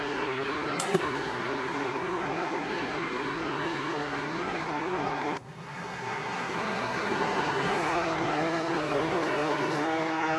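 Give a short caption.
Powered parachute's propeller engine running with a steady drone.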